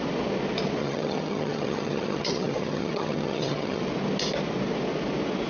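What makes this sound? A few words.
room noise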